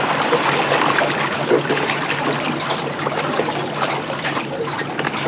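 Water splashing and trickling at the side of a small boat as a crab-trap float is hooked with a pole and lifted from the water, with a few light knocks.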